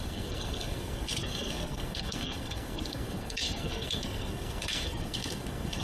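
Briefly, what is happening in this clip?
Hand trigger spray bottle squirting, a string of short, sharp squirts at irregular intervals.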